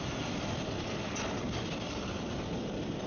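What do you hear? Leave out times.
Morbark HT1684 Predator slow-speed tracked shredder running under load, its 500 hp diesel engine and shredding shaft grinding waste wood in a steady heavy din.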